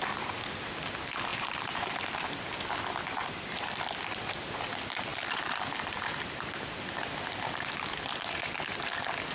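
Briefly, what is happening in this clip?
Thin plastic wrapping bags crinkling in irregular spurts as toy train cars are pulled out of them, with scattered sharp clicks of the plastic cars being handled and set down.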